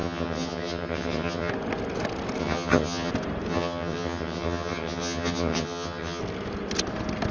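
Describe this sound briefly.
Handling noise from fitting duct parts together: scattered clicks, knocks and scrapes of plastic fittings and metal hose clamps on flexible ducting.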